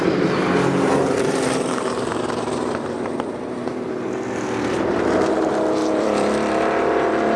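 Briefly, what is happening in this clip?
Several classic Porsche 911 race cars' air-cooled flat-six engines running together, their overlapping pitches rising and falling as the cars accelerate out of a bend and pull away.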